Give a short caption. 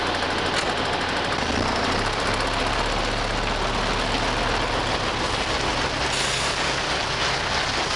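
Diesel engine of a fuel tanker truck running with a clattering rattle as the truck pulls away.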